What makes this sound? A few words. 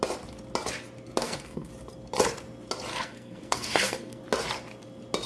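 tongs and bowl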